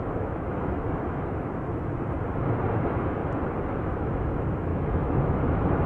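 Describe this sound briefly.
Steady deep roar of an erupting volcano's lava fountains, a dense rumbling noise with no distinct beats.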